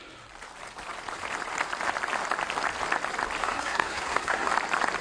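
A large crowd applauding, the clapping building up over the first two seconds and then holding steady.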